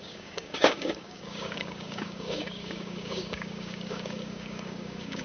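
Metal ladle knocking and scraping in a large metal cooking pot of boiling curry, with one sharp knock about half a second in and scattered smaller clicks. From about a second in, a steady low hum runs underneath.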